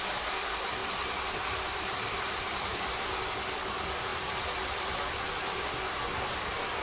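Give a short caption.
Gear-cutting machine running steadily as a cutter on a horizontal arbor cuts spur-gear teeth into a steel blank under a drip of cutting oil.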